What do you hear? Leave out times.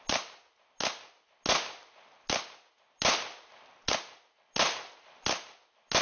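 Chiappa PAK-9 9mm pistol fired semi-automatically.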